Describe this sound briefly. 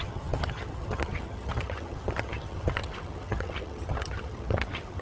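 Footsteps on a wooden plank boardwalk, a steady walking pace of sharp knocks on the boards.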